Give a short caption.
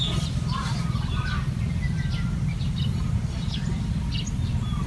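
A chorus of frogs calling after rain: a steady low croaking drone, with many short higher chirps scattered through it.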